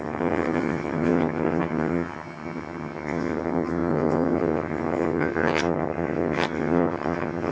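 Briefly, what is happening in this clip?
Mountain bike rolling fast down dirt singletrack, heard from a camera riding with it: a steady rush of tyre noise and wind on the microphone.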